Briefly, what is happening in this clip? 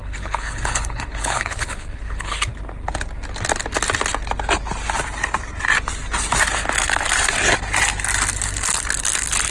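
Plastic wrappers and paper packets of a travel welcome kit crinkling, rustling and scraping as they are handled, over a steady low hum.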